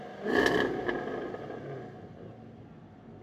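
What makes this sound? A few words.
car exhaust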